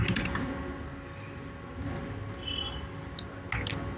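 Computer keyboard keystrokes: a quick run of several clicks just after the start, then two more near the end, with a quiet pause between.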